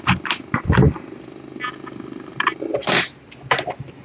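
Rigid plastic trading-card holders clicking and clacking against each other as a stack of them is squared up and handled: a string of short, sharp clicks, the loudest about three seconds in.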